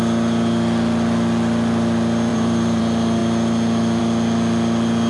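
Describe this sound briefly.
Small engine of a self-launching glider running steadily, heard from inside the cockpit.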